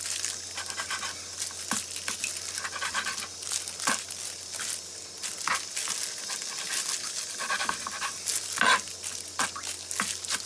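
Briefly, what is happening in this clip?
Knife slicing raw meat on a plastic cutting board: irregular knocks of the blade on the board and handling of the slices as they are moved into a stainless steel mixing bowl, over a faint steady low hum.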